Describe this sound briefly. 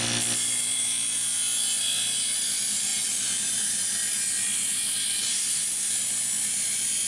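Six-inch bench grinder running, with steel held against its worn-down small grinding wheel, giving a steady high grinding hiss.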